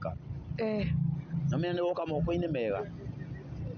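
A voice speaking in short phrases over a steady low hum of vehicle traffic.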